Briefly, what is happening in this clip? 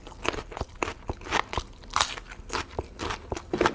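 Close-miked chewing of boiled octopus and spicy Korean mixed noodles.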